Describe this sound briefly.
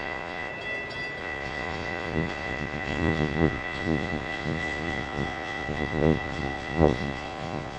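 Florida East Coast Railway locomotive air horn blowing for a grade crossing with the train not yet in sight.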